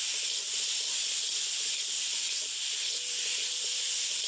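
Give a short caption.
Potato wedges frying in hot oil in a large kadai: a loud, steady sizzle, with a metal spatula scraping and knocking against the pan as they are stirred.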